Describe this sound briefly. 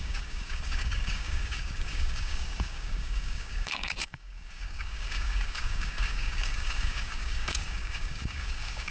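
Jeep Wrangler driving slowly over a rocky creek-bed trail.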